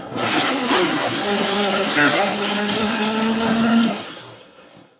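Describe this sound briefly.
Countertop blender blending banana, cinnamon and water into banana milk.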